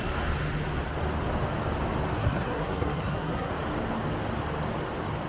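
Steady low engine hum and road noise of a moving motor vehicle.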